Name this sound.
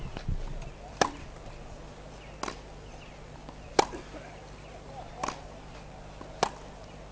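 tennis ball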